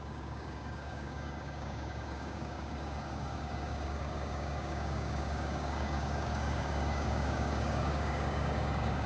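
Mahindra Oja 2127 compact tractor's diesel engine running steadily in low gear, growing gradually louder.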